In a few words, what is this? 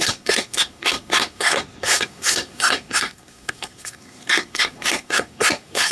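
ink pad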